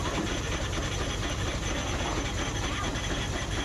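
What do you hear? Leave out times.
Steam traction engine running steadily under belt load, its flywheel driving a long flat drive belt. A dense, even mechanical clatter of rapid regular strokes that holds the same level throughout.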